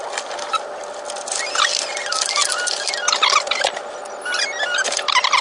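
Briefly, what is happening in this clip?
Bundles of 18 AWG Xconnect pigtail leads being handled and fished through holes in a plastic enclosure: an irregular clatter of plastic connectors and rustling wire, with a few short squeaks of wire rubbing.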